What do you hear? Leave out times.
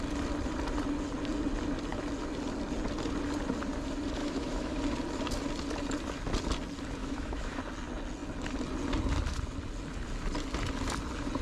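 Wind rushing over a handlebar-mounted action camera's microphone and knobby tyres rolling on a dirt trail as a Scott Genius mountain bike is ridden fast, with frequent clicks and knocks from the bike over rough ground.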